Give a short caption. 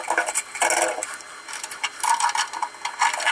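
Plastic parts of a Geberit concealed cistern's fill valve and levers clicking and rattling as they are handled and fitted, with some water sounds.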